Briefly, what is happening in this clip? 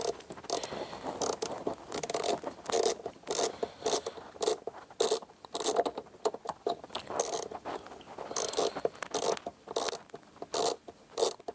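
Socket ratchet clicking in runs as a 13 mm socket on an extension undoes the battery hold-down bolt, with metal scraping against metal.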